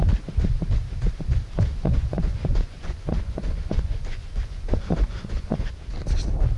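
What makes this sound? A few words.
footsteps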